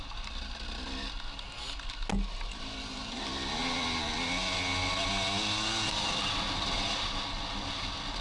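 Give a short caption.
Off-road enduro motorcycle engine being ridden, its revs rising and falling again and again over a steady rush of noise.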